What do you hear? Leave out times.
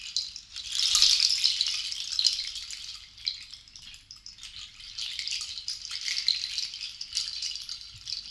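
Cluster rattle of dried seed pods shaken by hand, a dense, dry clatter that swells and eases in waves.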